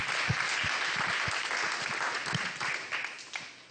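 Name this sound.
applause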